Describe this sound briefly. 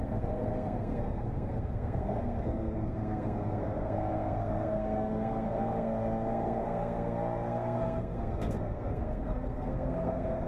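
Toyota 86 race car's flat-four boxer engine heard from inside the cabin under hard acceleration on track: its note climbs in several long pulls, each breaking off as the revs drop before climbing again.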